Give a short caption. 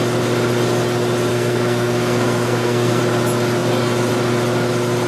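Belt grinder running steadily with its motor humming, as the steel adze's bevel is held against the abrasive belt on the contact wheel and ground.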